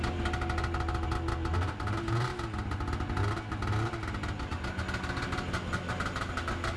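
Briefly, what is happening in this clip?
Vintage Yamaha Excel III 340 snowmobile's two-stroke engine running steadily at idle.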